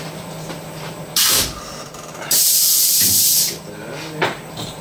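Pneumatic power drawbar on a Tormach PCNC 1100 mill releasing the tool holder from the spindle: a short blast of air hiss about a second in, then a longer hiss of about a second. A short clunk follows near the end.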